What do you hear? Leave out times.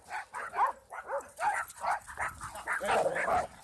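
Dogs barking and yipping in rough play, short calls coming one after another.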